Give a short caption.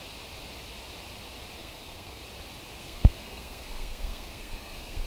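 Steady outdoor hiss.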